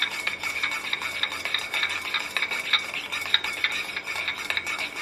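A spoon stirring an orange drink in a metal tumbler, clinking against the side again and again, with a steady high ringing tone underneath.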